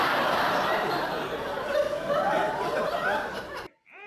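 Laughter mixed with voices over a noisy hiss, cutting off suddenly near the end.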